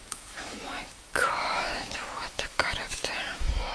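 A woman whispering softly, with a few sharp clicks in the second half and a low thump near the end.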